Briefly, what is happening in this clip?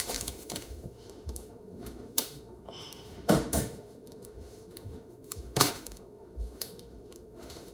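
Hard plastic clicks, knocks and rubbing as a hollow plastic ball-shaped toy capsule is turned and twisted in the hands.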